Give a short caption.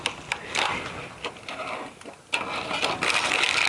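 Clattering and rattling of hard objects being handled and rummaged through, with sharp clicks and scrapes.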